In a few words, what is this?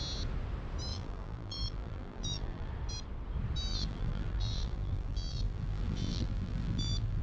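variometer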